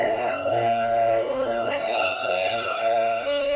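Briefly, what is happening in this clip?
A siren wailing.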